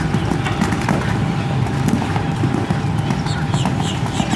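Horse's hoofbeats on arena sand, with a sharp knock about a second in. In the second half a bird chirps over and over in short falling notes.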